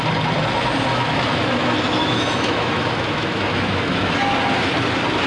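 Third-generation Honda CR-V's engine idling steadily with the radiator cooling fan rushing. The engine is at running temperature and the coolant has been bled free of air bubbles.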